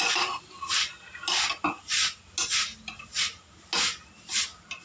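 Spoon stirring corn porridge in a ceramic bowl, clinking and scraping against the bowl with a soft stroke about every half second.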